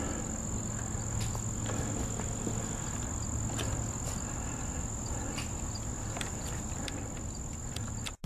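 Insects trilling in one steady, even high-pitched tone, which cuts off abruptly near the end. A few faint clicks are scattered through it.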